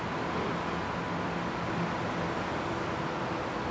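Steady background room noise: an even hum and hiss with a faint steady tone, of the kind an air conditioner or fan makes, with no distinct events.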